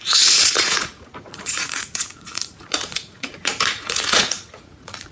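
Wrapping on an L.O.L. Surprise toy ball crinkling and tearing as it is peeled off by hand, in several short crackly bursts with brief pauses between.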